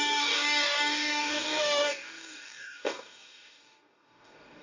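Dremel rotary tool with a cut-off wheel running at a steady high-pitched whine, then switched off about two seconds in and winding down in falling pitch. A single sharp knock comes about three seconds in.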